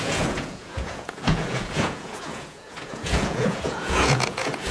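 A granite countertop being shifted into place on base cabinets: irregular gritty scraping and rubbing of stone, with several dull knocks.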